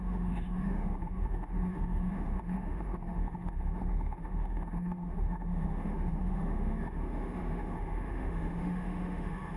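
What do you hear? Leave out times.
Land Rover safari racer's V8 engine heard from inside the car, running hard under load and rising in pitch again and again as it revs up through the gears across rough grass.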